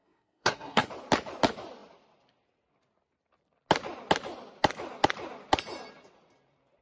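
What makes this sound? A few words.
handgun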